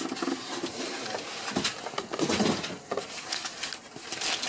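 Packaging being handled: cardboard box, white foam end caps and plastic wrap rustling and scraping as an oscilloscope is lifted out of its box, with scattered small knocks and a louder bump about two and a half seconds in.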